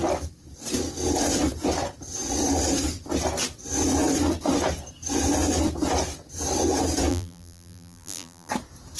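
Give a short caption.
A hand tool rasping and shaving along the curved edge of a pecan board in repeated hand strokes, shaping the edge of a pizza peel.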